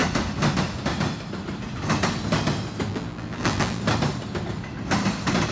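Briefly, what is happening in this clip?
Double-stack intermodal freight train rolling past, a steady rumble of well cars with frequent irregular clacks as the steel wheels bang across the crossing diamonds.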